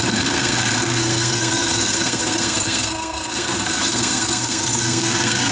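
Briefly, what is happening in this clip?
Wood lathe switched on, its motor humming steadily.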